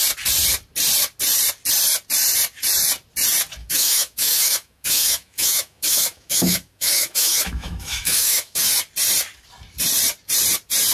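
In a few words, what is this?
spray can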